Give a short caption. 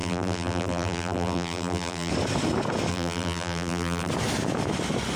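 Wind buffeting the microphone on a moving motorcycle, with the motorcycle's engine running underneath.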